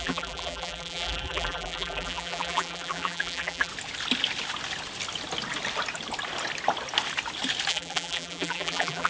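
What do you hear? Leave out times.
Canoe paddling: water trickling and dripping off the wooden paddle blade with small splashes and ticks at each stroke, and a few low thumps against the cedar-strip hull.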